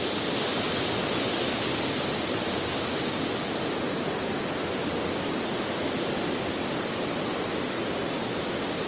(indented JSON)
{
  "title": "The noise of the wind in the forest, Russia, The White Sea. - The noise of the wind in the forest.",
  "date": "2015-06-21 22:09:00",
  "description": "The noise of the wind in the forest.\nШум ветра в лесу.",
  "latitude": "63.91",
  "longitude": "36.93",
  "timezone": "Europe/Moscow"
}